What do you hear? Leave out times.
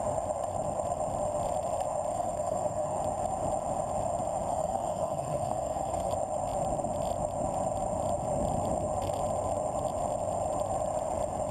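Road bike descending at speed: a steady rush of wind over the handlebar-mounted camera with tyre rumble on the asphalt underneath, unbroken throughout.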